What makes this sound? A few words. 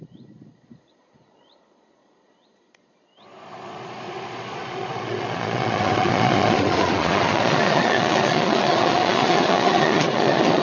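freight train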